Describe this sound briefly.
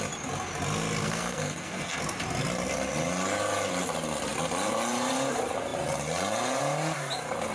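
Off-road competition 4x4's engine revved up and down again and again as the truck crawls over rocks, with scraping and clattering of the tyres and chassis on rock.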